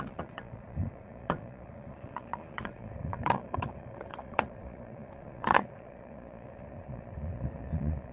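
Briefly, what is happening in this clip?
Metal can of fuel-system cleaner clinking and tapping against the car's metal fuel filler neck as it drains upside down into the tank: a dozen or so sharp clicks scattered over a steady low hum.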